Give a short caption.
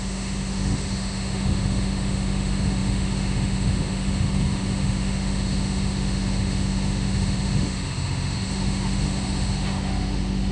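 Engine of a tracked spider crane running steadily at a constant speed.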